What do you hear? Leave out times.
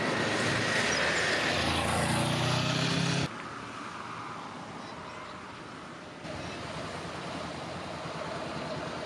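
A vehicle passing close by on a road, swelling to a peak and cut off abruptly.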